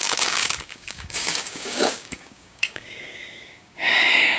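Clear plastic packaging crinkling and rustling as it is handled, with a single sharp click just before three seconds in and a short rustling hiss about four seconds in.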